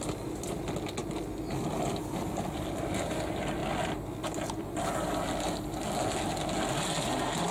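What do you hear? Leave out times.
Wooden toy subway car handled on plastic track: scattered sharp clicks and taps of its wheels and body against the track.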